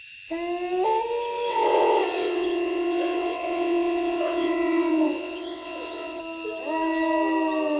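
Dogs howling in long, drawn-out howls that overlap one another: one falls away about five seconds in, and another rises in about a second and a half later. A steady high-pitched whine runs beneath them.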